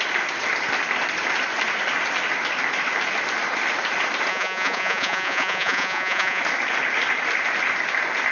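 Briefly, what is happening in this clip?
Audience applauding steadily.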